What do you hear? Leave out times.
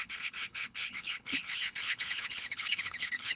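Chimney swift nestlings begging with a rapid, raspy chittering of many short high pulses.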